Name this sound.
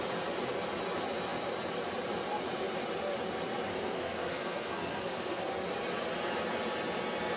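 aircraft engine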